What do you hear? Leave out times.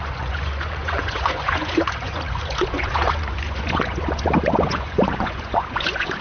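Shallow stream water trickling and splashing as dogs wade through it, with irregular louder splashes.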